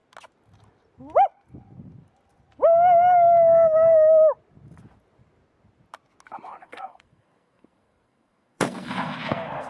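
A short rising call about a second in, then a loud call held on one steady pitch for about a second and a half. About eight and a half seconds in comes a single loud gunshot that trails off as it rings out.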